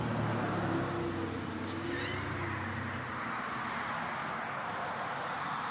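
A motor vehicle's engine hum that fades out about three seconds in, leaving a steady noisy hiss.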